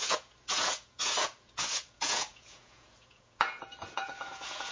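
Aerosol brake cleaner sprayed in five short hisses into a reproduction rear brake drum, then, about three and a half seconds in, a shop towel rubbing and wiping the inside of the drum.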